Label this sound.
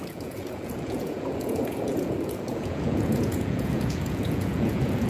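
thunderstorm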